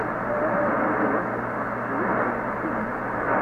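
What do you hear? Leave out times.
Static hiss from a Sparc portable radio's speaker tuned to an AM station, with a faint broadcast voice buried under the noise.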